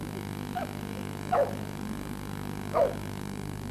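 A boxer dog barking three short times, each bark dropping in pitch, over a steady low hum.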